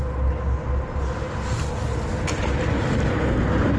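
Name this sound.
engine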